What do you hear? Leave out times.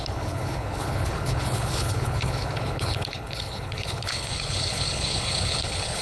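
Footsteps walking through dry grass and dirt: scattered crackles and sharp clicks over a steady low rumble.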